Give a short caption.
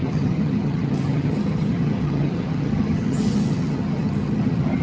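Steady running noise heard inside an NS VIRMm double-deck electric train travelling at speed: an even rumble with a steady low hum.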